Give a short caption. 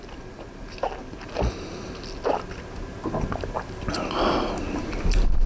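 Soft mouth clicks and lip smacks as a taster works a sip of whisky around the mouth.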